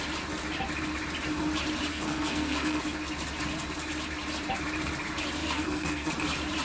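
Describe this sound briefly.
Large toolchanger 3D printer printing a Benchy at high speed: a steady whirring of the stepper-driven print head and cooling fans, with a constant low hum underneath.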